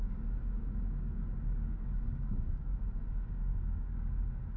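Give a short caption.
A car driving on a city road: a steady low rumble of engine and tyre noise, with no distinct events.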